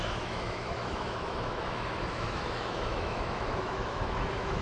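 Steady traffic and road noise heard from a moving bicycle, with wind rumbling on the microphone.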